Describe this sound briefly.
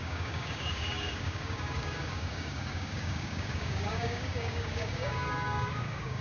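Busy street traffic: motor vehicle engines running steadily.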